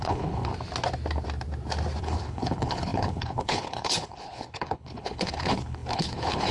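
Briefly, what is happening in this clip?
A Funko Pop cardboard window box being opened by hand, its clear plastic insert crinkling and rustling, with irregular clicks and taps.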